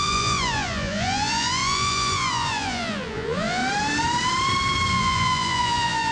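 FPV quadcopter's brushless motors and propellers whining steadily. The pitch sinks steeply twice, about a half and three seconds in, as the throttle eases off, then climbs back up each time.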